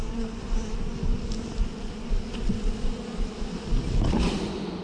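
A package of Saskatraz honeybees humming steadily as the plastic package cage is tipped over the open hive to pour the bees in. A single loud knock about four seconds in comes from the cage being jarred to drop the bees.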